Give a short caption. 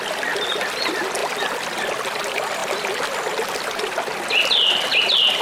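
Recorded nature ambience: a steady stream of running water.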